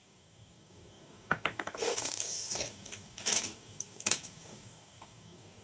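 Small hand-handling sounds at a fly-tying bench: a run of light clicks and brief rustling, with two sharper clicks near the end, as tools and the glue are picked up and used on the fly.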